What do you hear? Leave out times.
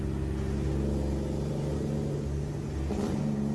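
Loud straight-piped Detroit Series 60 14-litre diesel of a 2006 Western Star semi truck running under way, heard from inside the cab in a tunnel. Its engine note shifts pitch several times.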